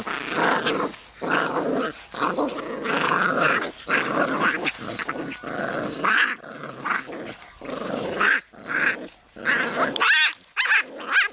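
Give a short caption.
Puppies growling in repeated short bursts as they play-fight.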